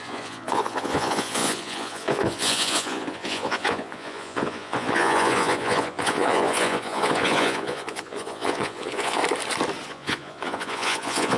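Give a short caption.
Crinkling and tearing of plastic wrap and cardboard as a sealed box of trading cards is opened and its packs are taken out and handled: irregular rustles and crackles with several louder bursts.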